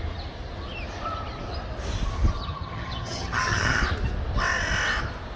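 Two harsh, drawn-out bird calls, about three and a half and four and a half seconds in, with faint high peeps scattered between them.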